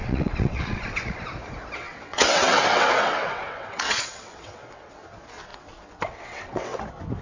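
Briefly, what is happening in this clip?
Footsteps crunching through dry leaf litter and twigs, with clothing rustling against a body-worn camera.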